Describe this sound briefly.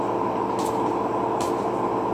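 A steady mechanical hum holding a few fixed tones, such as a fan or appliance running, with faint, irregular ticks of playing cards being handled and one sharper click late on.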